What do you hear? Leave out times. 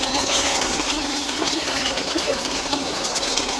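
Mutton karahi gravy sizzling in oil in a wok on a low flame, with faint crackles and spits, as a wooden spatula stirs it.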